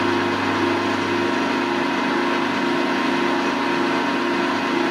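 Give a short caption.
Vertical milling machine running steadily with an even motor hum.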